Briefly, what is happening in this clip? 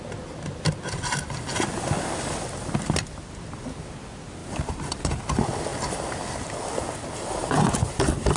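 Fishing tackle being handled on a small boat: scattered clicks and light rattles as the line and rig are worked by hand.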